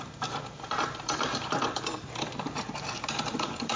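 Irregular run of small metallic clicks and scrapes as steel bolts are handled and threaded by hand into a gaming chair's metal seat plate, getting busier about a second in.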